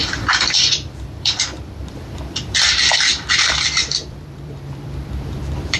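Book pages being turned and rustled in several short crackly bursts, the longest a little past the middle, over a faint low hum.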